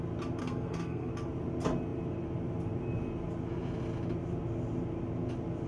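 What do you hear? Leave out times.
PESA ATR 220 diesel railcar heard from the driver's cab, its diesel engine running with a steady hum. A few sharp clicks and knocks come through.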